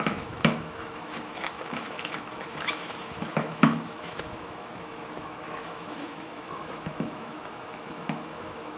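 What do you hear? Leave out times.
Hands handling a cardboard smartphone retail box while unboxing it: scattered taps and knocks of the box on the table and fingers on the cardboard.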